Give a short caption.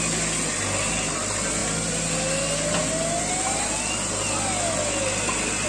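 JCB 3DX backhoe loader's diesel engine running under load as the backhoe arm digs.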